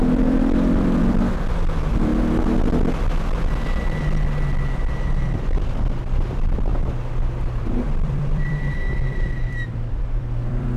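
Peugeot 306 GTI-6's 2.0-litre four-cylinder engine heard from inside the cabin under hard driving: the revs climb, drop sharply about one and a half seconds in at a gear change, and climb again. Through the middle it runs lower and steadier, with a thin high whistle coming in twice, then the revs rise again near the end.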